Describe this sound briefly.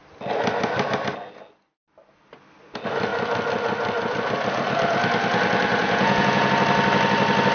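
Juki TL-2010Q high-speed straight-stitch sewing machine stitching a zipper into fabric: a short burst of stitching, a brief stop.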